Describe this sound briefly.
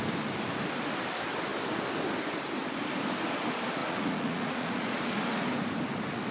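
Small Black Sea waves breaking and washing up on the shore.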